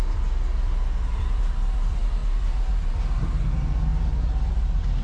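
Steady low rumble of a car engine running, with the low end getting fuller about three seconds in.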